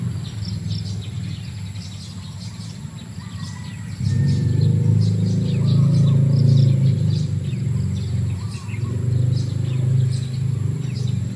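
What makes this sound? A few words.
birds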